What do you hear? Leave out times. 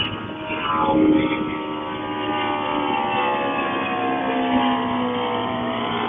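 A motor's drone.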